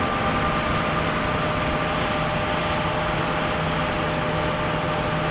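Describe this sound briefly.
A heavy engine running steadily under load.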